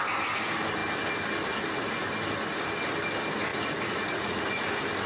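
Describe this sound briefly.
Metal lathe running as a boring bar cuts the centre hole of a spinning steel disc, a steady machine hum. Over it come sharp metallic knocks.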